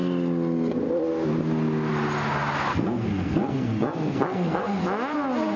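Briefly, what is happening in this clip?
Sport motorcycle engines revving hard and passing at speed: the pitch drops steeply as each one goes by.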